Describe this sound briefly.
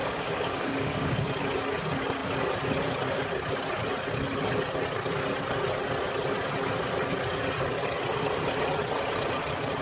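Engine of a motorized outrigger boat (bangka) running steadily while the boat is under way, a constant drone with an even hiss over it.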